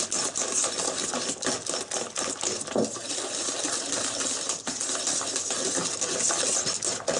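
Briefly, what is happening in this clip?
Coil whisk beating a runny egg, oil and milk batter in a stainless steel bowl.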